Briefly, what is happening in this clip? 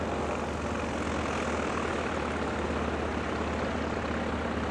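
Radial engines of vintage light aircraft running at taxi power with their propellers turning.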